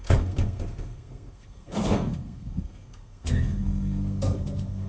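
KONE hydraulic elevator doors closing with a sudden clunk and then a sliding rush. About three and a half seconds in, the hydraulic pump unit starts abruptly with a steady low hum.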